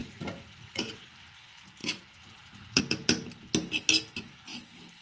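A utensil stirring shredded carrot hard in a frying pan, with irregular scrapes and knocks against the pan. The sharpest knocks come in a cluster about three to four seconds in.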